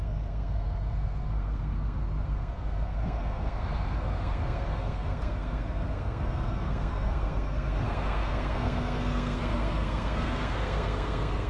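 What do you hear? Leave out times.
Street traffic: a steady low rumble, with a coach bus driving past.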